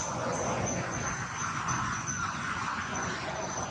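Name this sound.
insect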